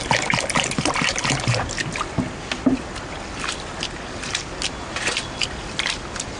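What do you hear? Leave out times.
Rice being washed by hand in a pot of water: splashing and sloshing as the grains are rubbed and stirred, with scattered drips and splashes.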